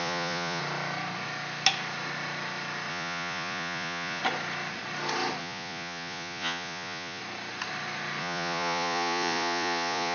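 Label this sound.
hydraulic punch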